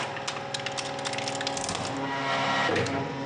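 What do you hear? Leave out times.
Hydraulic press running with a steady, many-toned hum while its ram crushes an aluminium soda can and a tin of smokeless tobacco.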